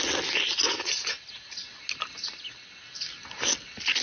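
Close-up eating sounds of a spicy chicken wing being bitten, chewed and sucked: wet, smacking mouth noises in bursts, busiest in the first second and again near the end, with a sharp click about halfway through.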